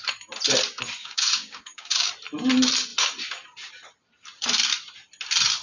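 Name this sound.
ratchet wrench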